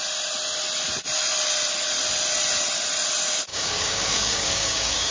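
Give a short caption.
Angle grinder with an 80-grit flap disc deburring the edge of a 4 mm stainless steel flange: a steady, hissing, sanding rasp with a faint motor whine.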